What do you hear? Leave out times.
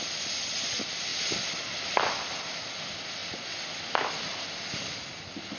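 A "Blue Star" ground fountain firework burning with a steady hiss of spraying sparks.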